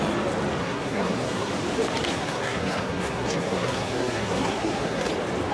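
Indistinct low talking of people standing close by, no clear words, over a steady outdoor background, with a few faint clicks in the middle.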